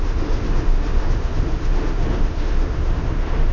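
Oil pastel scribbling on drawing paper in quick back-and-forth colouring strokes, a soft scratchy rubbing, over a low steady rumble.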